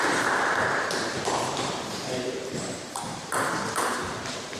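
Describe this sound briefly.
Table tennis played in a sports hall: the ball clicking off bats and table in rallies, with indistinct voices in the background.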